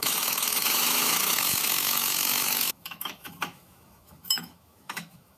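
Cordless power driver with a socket running steadily for nearly three seconds, then stopping abruptly, as it turns a spring compressor's screw on a strut coil spring. A few separate clicks from a hand wrench on the compressor follow.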